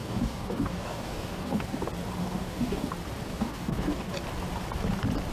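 Small fishing boat on the water: scattered light knocks and clicks over a low steady hum.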